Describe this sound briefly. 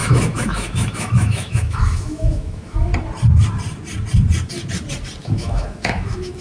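Colored pencil scratching on paper in short, irregular strokes.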